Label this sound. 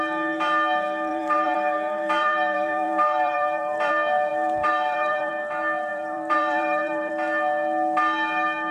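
church bell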